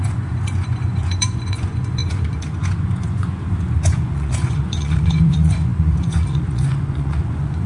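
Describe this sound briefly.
A person chewing and crunching hot-pepper-coated popcorn close to the microphone.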